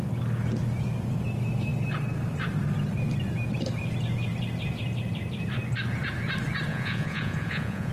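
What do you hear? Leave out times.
Eastern wild turkey gobbler gobbling several times.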